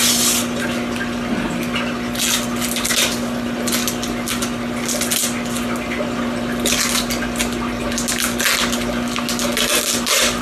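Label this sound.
packaging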